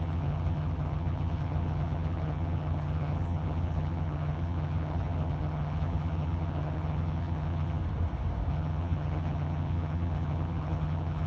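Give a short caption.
Cabin noise inside a marshrutka minibus cruising on a highway: a steady low rumble of engine and tyres on the road.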